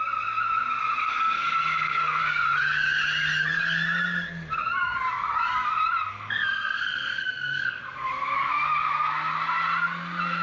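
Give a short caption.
Car tyres squealing almost without a break as the car drifts in circles, under a high-revving engine whose pitch rises and falls with the throttle.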